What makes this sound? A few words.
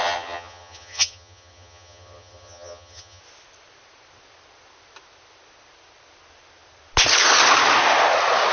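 revolver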